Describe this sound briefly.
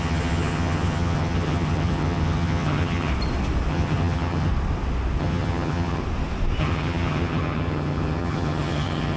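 Street traffic at a busy intersection: a steady rumble and hum of many engines, with motor scooters and cars idling in a queue at a traffic light.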